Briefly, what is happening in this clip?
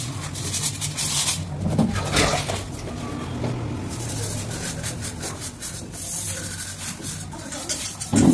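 Dishes being scrubbed with a sponge at a sink: repeated rubbing strokes.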